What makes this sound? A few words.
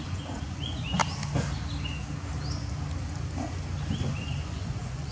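ambience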